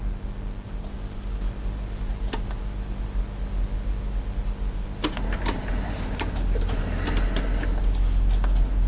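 Small motors and plastic gears of a Sharp MD-MS702 minidisc mechanism, run directly from test probes, clicking and whirring, with the busiest stretch in the second half over a steady low hum. The mechanism is moving, a sign that its motors work.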